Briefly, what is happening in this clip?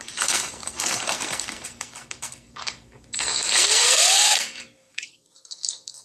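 A cordless power tool runs in six short bursts, each rising in pitch as the motor speeds up, spinning fasteners off a Chevy 350 small-block V8 being stripped down. Short metallic clicks and clinks of parts and hand tools come between the bursts.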